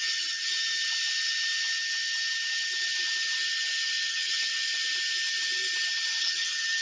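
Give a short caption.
The homemade CNC machine's wood router running steadily at full speed as it cuts gasket paper glued to cardboard: a high whine with a hiss.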